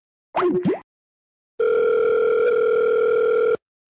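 A short burst with sliding pitch about half a second in, then a steady telephone line tone, like a dial tone, held for about two seconds before it cuts off.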